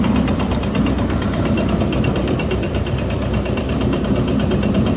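Farmall Cub tractor's small four-cylinder engine running steadily under load, belt-driving a corn grist mill, with a fast, even clatter from the mill and its shaking sifter screen.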